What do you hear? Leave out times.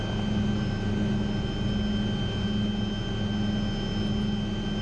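MD 500C helicopter running, heard from inside the cockpit: the Allison 250 turboshaft's steady high whine over the pulsing low drone of the rotor and drivetrain.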